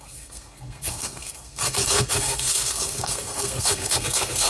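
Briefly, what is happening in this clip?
A thin wooden stick poking and scraping into dry, gritty potting mix around succulent cuttings, with fingers pressing the soil.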